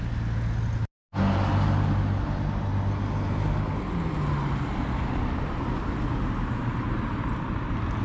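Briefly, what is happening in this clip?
City road traffic.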